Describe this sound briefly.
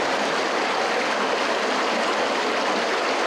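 A creek running steadily.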